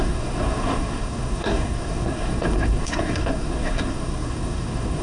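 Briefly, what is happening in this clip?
A screwdriver fastening the mounting screws of a be quiet! Pure Loop 2 all-in-one water cooler's pump block down onto the CPU.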